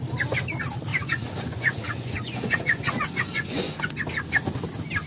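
Young Peruvian gamecocks (pollones) peeping and clucking in a pen: many short, high chirps, several a second, overlapping from different birds.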